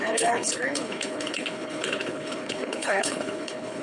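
Electric food dehydrator running with a steady hum, with scattered sharp clicks and a few brief voice-like sounds over it.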